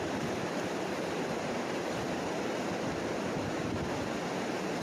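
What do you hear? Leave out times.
Mississippi River water rushing steadily over the rocky ledge of the Chain of Rocks rapids, an even churn of whitewater.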